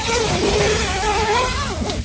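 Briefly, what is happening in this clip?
A tent door zipper being pulled in two long strokes, its rasp rising and wavering in pitch as the pull speeds up and slows.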